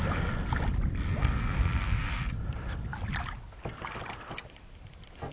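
Low wind rumble on the microphone, with a bass boat's electric bow trolling motor whining for a short spell about half a second in. Small clicks follow as a hooked crappie is reeled to the boat on a spinning rod.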